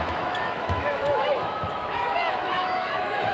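Basketball arena game sound: a steady hum of crowd noise with a ball bouncing on the hardwood court as players run up the floor.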